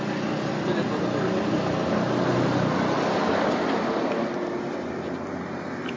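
Engine noise with a steady low hum that swells to its loudest about two and a half to three and a half seconds in, then eases off.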